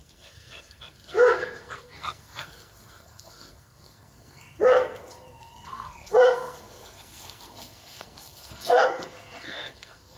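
Romanian Raven Shepherd Dog barking four times, single barks a few seconds apart, the middle two closer together.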